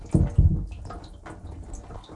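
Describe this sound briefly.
Bosch dishwasher heard from inside the tub: a steady pump hum that slowly fades as the spraying ends, with water dripping and trickling throughout.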